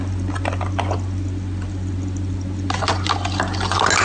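Light clicks and knocks of kitchen items handled over a stainless steel mixing bowl, scattered at first, then a quick cluster near the end, over a steady low hum.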